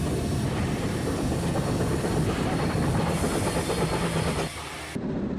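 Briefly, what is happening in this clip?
Steam locomotive sound.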